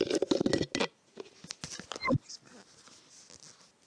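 Computer keyboard typing: a quick run of key clicks in the first second, then a few separate taps.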